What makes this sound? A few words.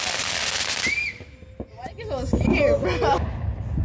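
fireworks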